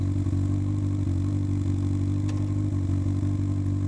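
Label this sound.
motorcycle engine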